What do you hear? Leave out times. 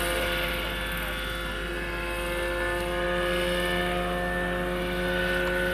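Electric RC scale BO-105 helicopter (Roban Superscale 800 with a Hacker 12S electric motor) in flight.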